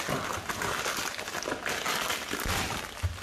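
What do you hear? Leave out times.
Plastic Priority Mail bubble mailer crinkling and rustling as hands work it open, with irregular crackles.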